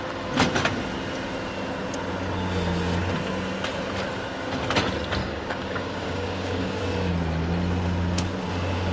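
A small slide hammer clamped to locking pliers jerks metal clips out of styrofoam pool coping with a few sharp metal clacks: two about half a second in, one near the middle and one near the end. Each stroke snaps a clip off at the weak point left by its screw. Beneath them an engine runs steadily.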